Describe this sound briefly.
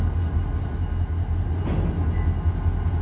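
Diesel-electric locomotives ELS 500 and ILSX 1338 running close by with a steady, deep engine drone.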